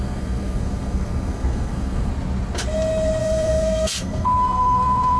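Steady low running rumble in the cab of a ChS200 electric locomotive under way. About two and a half seconds in, a steady tone over a hiss sounds for about a second and a half and cuts off with a sharp click. A higher, louder single tone follows for about a second.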